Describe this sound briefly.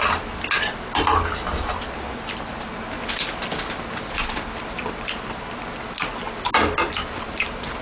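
A metal spoon clicking and scraping against a plastic takeout tray in short, irregular strokes as food is scooped up, with close chewing sounds in between.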